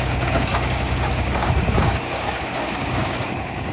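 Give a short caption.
Recovery truck's engine running steadily as its winch hauls a locked-up Land Rover Discovery 4 up the tilted bed, with scattered light clicks and clanks.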